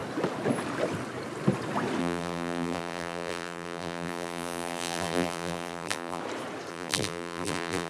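Swollen river current rushing and lapping around a moored boat, an even hiss of water, with a few sharp clicks or knocks in the second half.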